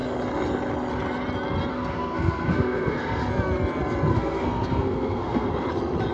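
Motorcycle engine running while riding, its pitch rising and then settling back around the middle, with wind buffeting the microphone underneath.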